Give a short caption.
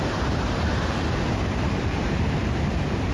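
Ocean surf breaking and washing up a sandy beach, a steady rush of noise with no distinct events.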